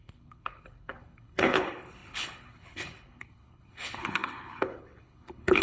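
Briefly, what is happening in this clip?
Flat-blade screwdriver prying and scraping at plastic clips on a Ford 5.0 Coyote engine's valve cover. It makes irregular clicks, knocks and scrapes.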